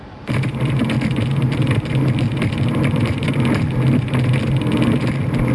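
Speedboat running at speed: a steady engine drone under a rush of wind and water noise on the boat-mounted camera's microphone, starting about half a second in.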